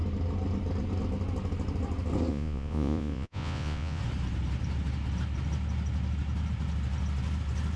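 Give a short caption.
A motor vehicle engine running steadily at low revs, a deep, even hum.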